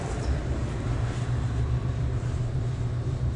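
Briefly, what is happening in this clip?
A steady low mechanical hum that keeps one even pitch throughout, with some rumble underneath.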